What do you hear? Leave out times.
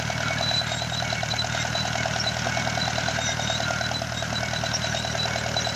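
1948 Ferguson TE20 tractor's four-cylinder engine running steadily while it pulls a seed drill.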